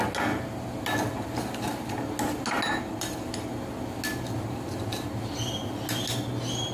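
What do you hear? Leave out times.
A metal spoon stirring a sauce mixture in a small ceramic bowl, clinking and scraping irregularly against the bowl.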